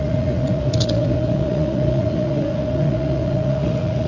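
A steady hum with one constant tone runs throughout. About a second in, a brief burst of small clicks comes as airbrush parts are handled and fitted together.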